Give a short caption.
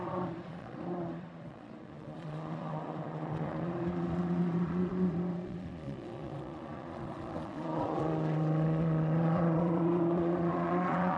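Nissan GT-R's twin-turbo 3.8-litre V6 driven hard, its pitch climbing under acceleration and dropping off again several times as the car is pushed between cones and turns.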